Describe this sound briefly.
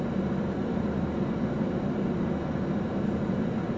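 Steady low engine hum heard from inside a car.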